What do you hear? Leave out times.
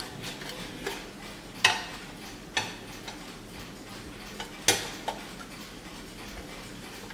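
Tin toy wind-up clock being handled and turned over: irregular light metallic clicks and knocks, a few sharper ones.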